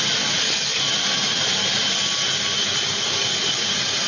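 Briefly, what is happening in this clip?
Sawmill band saw running steadily, its blade cutting lengthwise through a log fed by hand. A loud, even, high-pitched noise with a steady shrill whine.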